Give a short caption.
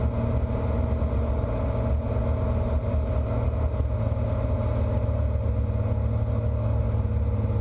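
Single-engine propeller light aircraft in flight, its engine and propeller droning steadily, heard from inside the cockpit.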